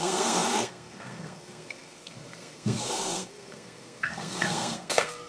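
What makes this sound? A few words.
cat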